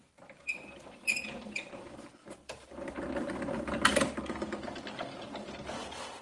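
Press Boss manual die-cutting and embossing machine feeding a plate-and-die sandwich through its rollers to cut a frame from thick red cardstock, a steady grinding rattle lasting about four seconds from around two and a half seconds in. Before it come a few short plastic squeaks and clicks as the clear cutting plate is laid on.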